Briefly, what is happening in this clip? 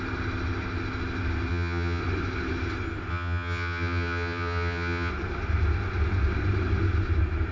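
Truck cab interior while cruising on a motorway.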